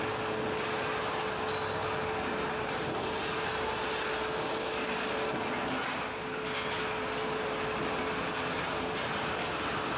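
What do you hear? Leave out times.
Gym background noise.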